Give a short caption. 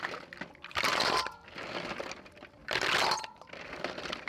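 Sea snail shells being scrubbed together by hand in a metal bowl.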